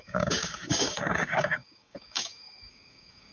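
Rustling and knocking of a person getting up from a desk, for about two seconds. Then a single sharp click, and a faint steady high-pitched whine.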